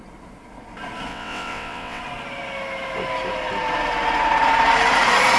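A large fire truck approaching from behind and drawing near: its engine and tyre noise grow steadily louder from about half a second in, with a few steady whining tones that slowly drop in pitch as it closes in.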